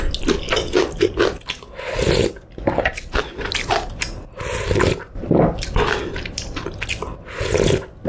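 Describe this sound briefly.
Close-miked eating: repeated crisp crunching bites and chewing of kimchi, mixed with a few longer wet slurps of noodle soup.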